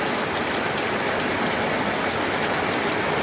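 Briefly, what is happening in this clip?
Steady rain falling as an even hiss of drops.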